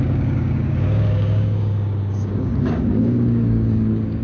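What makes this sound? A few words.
car exhaust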